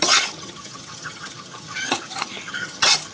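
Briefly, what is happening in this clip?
Shredded ginger frying in oil in a steel wok, a steady sizzle, with a metal spatula scraping and tapping against the wok as it is stirred.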